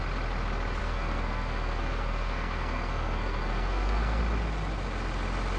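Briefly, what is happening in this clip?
A 2000 Freightliner FL70 water truck's diesel engine running steadily at idle.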